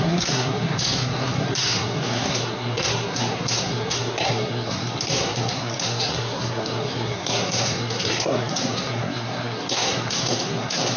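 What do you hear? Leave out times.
Mahjong tiles clicking and clacking as players draw them from the wall and set or discard them on the table, irregular clicks with several louder clacks. A steady low hum runs underneath.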